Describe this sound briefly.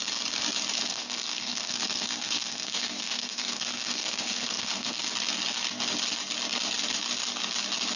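Shielded metal arc (stick) welding with a 7018 rod on an AC buzz-box welder converted to DC by a bridge rectifier, rod on the negative lead. The arc strikes with a few pops.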